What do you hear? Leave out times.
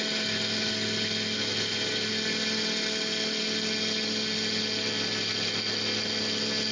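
CNC mill spindle whining steadily as a small end mill cuts a clearance pass into a turning Stone Hopea burl ring blank.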